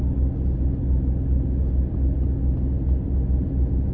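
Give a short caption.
Steady low hum of a parked car's engine idling, heard inside the cabin.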